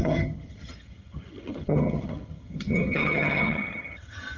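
Metal clanking and rattling as parts and tools are handled: a clatter at the start, a sharp knock about two seconds in, and a longer rattle with a faint ring a second later.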